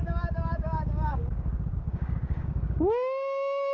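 A motorcycle engine running close by, a dense low rumble, with a drawn-out wavering call over it for the first second or so. About three seconds in, the engine sound cuts off abruptly and a clean, steady held tone takes its place, rising in at its start: a sound added in editing over the cut.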